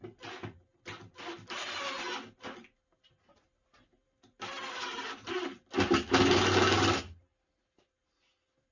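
Cordless drill driving screws through a wooden batten into a furniture-board panel. A few short trigger pulls, then a run of about two seconds, then a longer drive that gets louder in its last second as the screw goes home.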